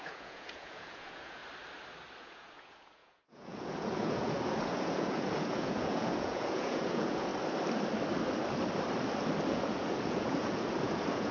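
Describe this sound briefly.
Rocky mountain creek rushing over stones, heard in three abrupt takes. First comes quieter water splashing around a landing net held in the current, with a few small ticks.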